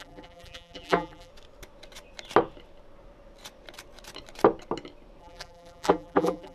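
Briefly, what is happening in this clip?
Knife cutting fresh coconut flesh into small pieces.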